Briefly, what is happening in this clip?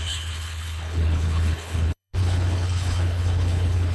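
Steady low rumble of a moving city bus heard from inside: engine and road noise.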